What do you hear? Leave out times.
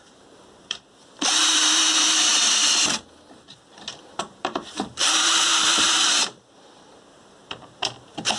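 Einhell BT-CD 18-2 18-volt cordless drill/driver driving wood screws into a wooden board.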